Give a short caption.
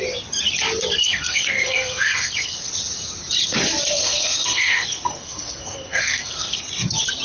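Dry basil stalks and seed heads crackling and rustling as they are handled and crumbled by hand, with scattered sharp clicks.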